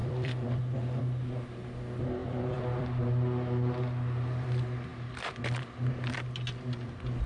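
A boat engine idling with a steady low hum. A few sharp clicks and knocks come about five and a half to six and a half seconds in.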